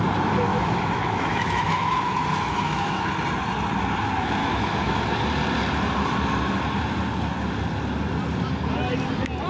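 A pack of short-track stock cars running together around an oval, their engines giving a loud, steady, continuous roar.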